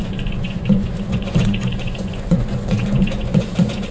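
A computer mouse being moved and clicked while a window is dragged across the desktop. It gives irregular soft clicks and knocks about once or twice a second, with a faint sliding hiss over the first half.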